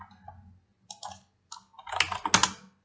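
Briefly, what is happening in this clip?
Typing on a computer keyboard: irregular runs of keystrokes with short pauses between them, over a faint steady low hum.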